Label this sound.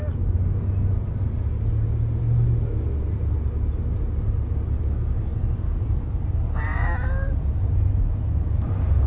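cat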